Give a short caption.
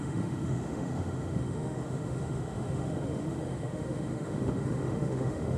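Motorcycle engine running steadily while riding at speed, with a continuous rush of wind and road noise.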